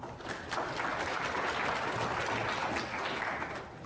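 Audience applauding, building up about half a second in and dying away near the end.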